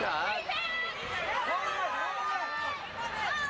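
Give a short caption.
Sounds of a junior basketball game on a hardwood court in a large hall: the ball bouncing and many short, high sneaker squeaks as players cut and stop, over spectators' voices.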